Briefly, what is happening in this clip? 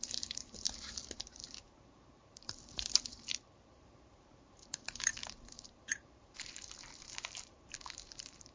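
Close-up crunching and scraping in about seven short bursts.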